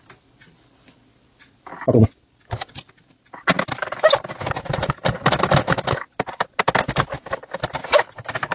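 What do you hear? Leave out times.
Hand screwdriver backing screws out of the plastic chassis of a Xiaomi Mi Robot Vacuum 1S, with irregular clicks, scrapes and rattles of the plastic housing being handled.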